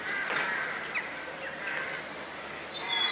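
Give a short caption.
Birds calling.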